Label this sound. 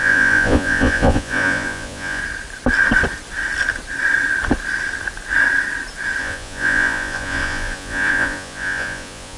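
breathing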